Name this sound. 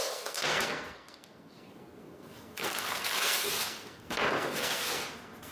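wrapping paper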